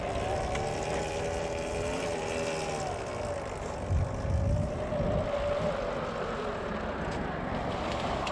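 72-volt Rawrr Mantis electric dirt bike's motor whining while riding, its pitch rising and falling with the throttle, then holding steadier, over tyre and wind noise. A couple of low thumps about three and a half seconds in.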